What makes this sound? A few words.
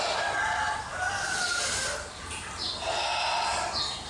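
breathing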